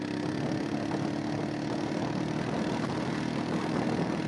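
Quad bike engine running at a steady pitch while towing a sledge across snow, with a rough rumble underneath.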